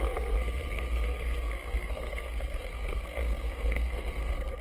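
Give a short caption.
Mountain bike riding over a dirt singletrack, heard through a handlebar-mounted GoPro.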